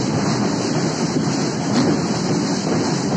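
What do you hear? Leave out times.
Street marching drum band playing: snare drums, tenor drums and bass drums beating a dense, continuous rhythm.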